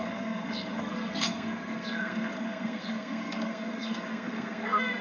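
Chain swing carousel running with a steady hum, and short high squeaks now and then, with a cluster of them about four and a half seconds in.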